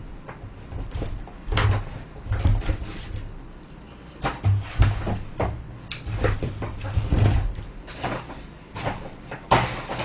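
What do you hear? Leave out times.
A cardboard chicken box and paper bag handled by hand: torn, folded and flattened, with irregular crackling and tearing strokes and dull knocks.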